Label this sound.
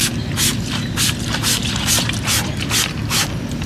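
spray bottle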